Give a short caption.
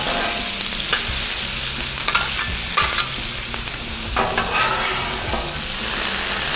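Hash browns and diced smoked sausage sizzling on a hot steel Blackstone griddle top while two metal spatulas scrape along it and clank against it as the food is turned.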